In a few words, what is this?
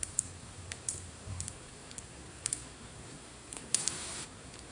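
plastic spatula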